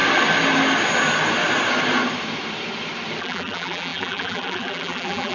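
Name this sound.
machinery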